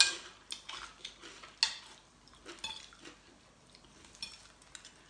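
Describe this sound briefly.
Metal spoon and fork clinking and scraping on a ceramic plate, in many quick separate clicks, with chewing between them.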